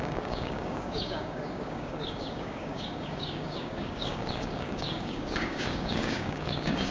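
Small birds chirping outdoors: a run of short, high chirps several times a second, growing louder and fuller near the end.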